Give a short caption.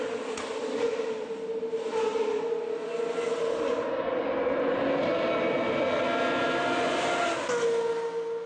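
Formula Renault 3.5 cars' 3.4-litre naturally aspirated V8 engines at high revs as several cars come down the straight, their notes overlapping and rising in pitch as they accelerate.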